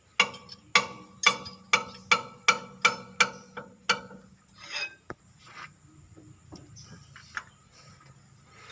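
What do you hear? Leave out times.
Socket wrench on a long extension bar clicking as the head bolts of an excavator boom hydraulic cylinder are tightened.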